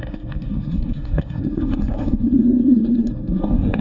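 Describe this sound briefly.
Muffled water sloshing and rushing around an action camera underwater.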